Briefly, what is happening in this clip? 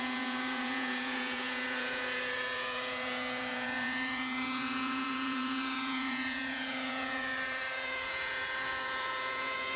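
Radio-controlled MD 500 scale model helicopter in flight: a loud, steady high-pitched whine of motor and rotor blades that swirls and shifts in tone as the model moves back and forth overhead.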